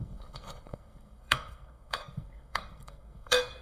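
Nuts clinking against the glass of a vase as the filling is pressed into place: four short, sharp clinks with a brief ring, the loudest near the end.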